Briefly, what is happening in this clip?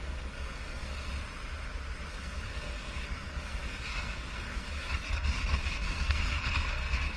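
Wind buffeting a helmet-mounted camera at speed downhill, over the steady rolling noise of skate wheels on asphalt.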